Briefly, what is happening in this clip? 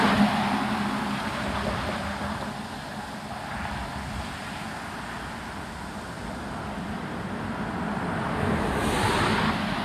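Road traffic: cars driving past one after another over the crossing, each one rising and fading as it passes, about four in all, with a light steady rush between them.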